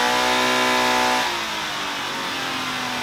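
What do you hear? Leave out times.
Toyota GT86's FA20 flat-four, fitted with an unequal-length header, running on a hub dyno.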